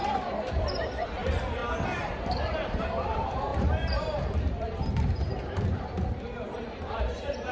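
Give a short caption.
Basketball bouncing on a hardwood gym floor during play, with short squeaks of players' shoes on the court and spectators talking, echoing in a large gym.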